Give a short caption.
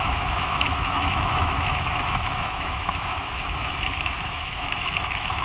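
Steady rolling and wind noise on a helmet-mounted camera riding a mountain bike over a dirt track.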